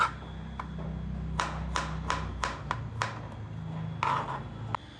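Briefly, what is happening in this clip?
Kitchen knife chopping an apple on a plastic cutting board.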